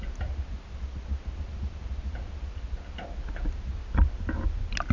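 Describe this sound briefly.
Low, muffled underwater rumble picked up by a submerged camera.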